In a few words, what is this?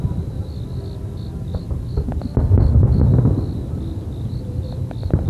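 fireworks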